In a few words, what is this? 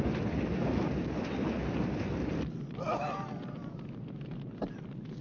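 fire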